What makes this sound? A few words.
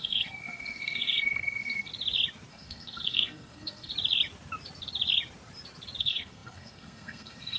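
bird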